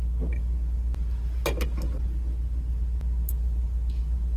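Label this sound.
diecast model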